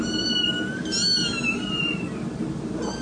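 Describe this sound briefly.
Four-week-old kittens mewing over and over, about ten short, high-pitched cries, some overlapping as more than one kitten calls at once. These are hunger cries.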